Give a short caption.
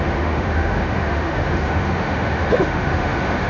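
Steady drone and whine of a stationary GWR Class 800 train standing at the platform, with scattered sharp clicks from walking on the platform.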